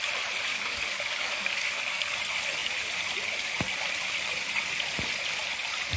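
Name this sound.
running water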